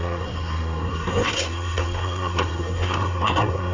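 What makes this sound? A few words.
excavator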